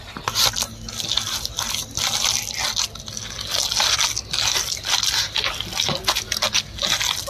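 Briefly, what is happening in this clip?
A hand mixing boiled drumstick flowers into a stiff gram-flour batter in a steel bowl, with an irregular crackle of many small sounds as the fingers work the mix.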